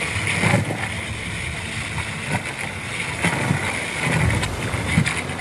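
Water rushing and splashing around a rider sliding feet-first down an enclosed water slide tube, heard close up from a camera on the rider, with a low rumble and irregular thumps as the body rides along the tube.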